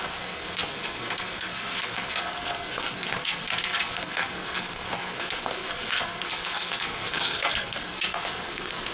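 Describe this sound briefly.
Irregular light plastic clicks and taps from kittens batting a ball around a plastic circular ball-track cat toy, with paws scuffing on the toy and the plastic-covered floor. The clicks come in scattered clusters.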